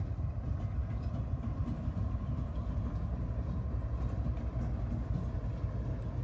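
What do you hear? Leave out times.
Diesel locomotive engine running with a steady, deep rumble, close at hand.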